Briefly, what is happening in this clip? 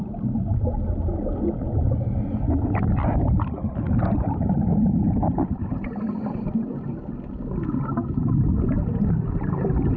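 Muffled underwater rumble with the gurgling of scuba regulator exhaust bubbles, and a few sharp knocks on the camera.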